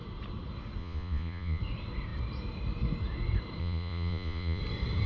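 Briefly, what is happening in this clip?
Two coupled SBB RABe 511 double-deck electric multiple units pulling away and getting louder.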